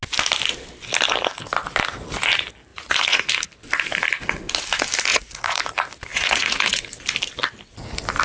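Hardened plaster clay crushed and crumbled by hand: dense, irregular crunching and crackling in quick bursts, dying down near the end.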